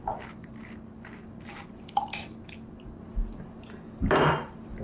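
Mouth sounds of someone tasting espresso: soft lip smacks and tongue clicks, with a sharper smack about two seconds in and a loud breath out about four seconds in.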